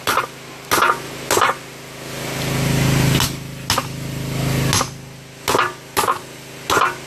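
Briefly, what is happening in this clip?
Meat cleaver chopping through a large fish into steaks on a wooden cutting board.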